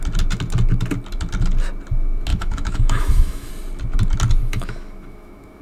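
Typing on a computer keyboard: a quick, uneven run of keystrokes entering an email address, which stops about four and a half seconds in.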